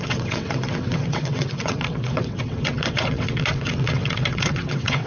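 Small ratchet wrench clicking in quick, irregular runs as the 10 mm head bolts of a two-stroke engine's cylinder head are tightened down.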